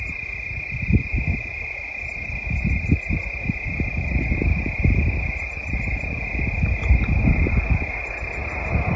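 Crickets chirping in quick, high-pitched pulses that repeat in clusters, over a steady high tone. Irregular low rumbling runs underneath, like wind buffeting the microphone.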